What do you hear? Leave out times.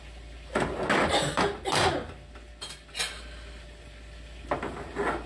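Dishes and cookware clattering.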